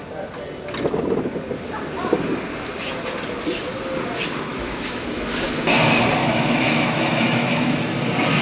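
Steady rush of blowing air with a low machine hum, cutting in suddenly about five and a half seconds in: a fan blowing hard, "pretty windy". Before it, a few scattered knocks and faint voices.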